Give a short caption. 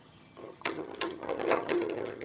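Chuck of a Grizzly G4000 metal lathe being worked with a chuck key, ratcheting and grinding as the key turns the scroll. Irregular metal clicks and knocks come as a short steel bar is set in the jaws and clamped.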